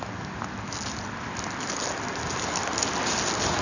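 Crackling, rustling footsteps through dry fallen leaves, growing slightly louder.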